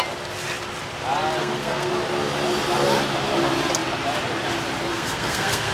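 A steel ladle clinks once, sharply, against a large stockpot of broth a moment in. Steady street traffic and faint voices carry on underneath.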